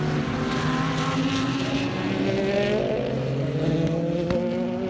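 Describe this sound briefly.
Several IMSA sports racing cars passing at speed, their engines accelerating. The engine notes overlap, each climbing in pitch and dropping back at gear changes.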